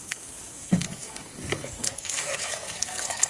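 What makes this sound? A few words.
pouring water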